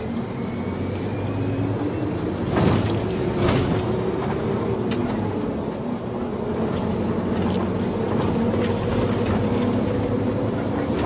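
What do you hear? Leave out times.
Interior running noise of a Mitsubishi Fuso Aero Ace tour coach on the move, with a steady drone and a whine that slowly rises in pitch.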